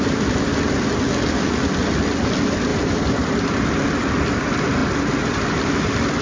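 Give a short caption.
Steady cockpit noise of a Beechjet 400XP twin-turbofan business jet on final approach and touchdown in heavy rain: even rushing of airflow and engine noise with rain on the windscreen.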